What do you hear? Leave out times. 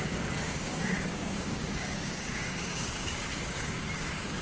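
Outdoor background noise.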